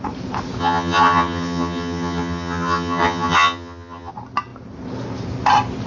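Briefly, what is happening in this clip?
A thin metal rod being pushed and twisted through the centre hole of a plastic jar-lid disc, giving irregular clicks, taps and scrapes of metal on plastic along with hand-handling noise.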